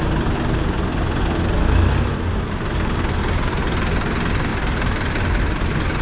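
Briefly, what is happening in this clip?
Street traffic noise in a narrow, crowded city street. Vehicle engines are running close by.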